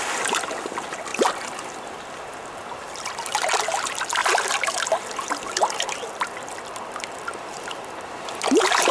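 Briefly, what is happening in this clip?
Hooked trout thrashing and splashing at the water's surface close to the bank, in irregular bursts of splashing and sloshing.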